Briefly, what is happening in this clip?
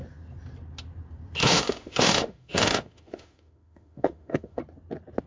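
Milwaukee impact wrench hammering on an 18 mm rear subframe bolt in several short bursts.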